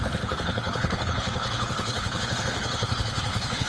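Kawasaki KLX250's single-cylinder four-stroke engine idling steadily, with a quick, even exhaust pulse.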